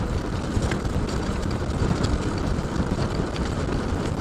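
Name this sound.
wind noise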